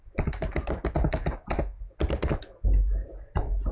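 Computer keyboard being typed on, a quick run of keystroke clicks entering an eight-character password, with a brief low thump about three seconds in.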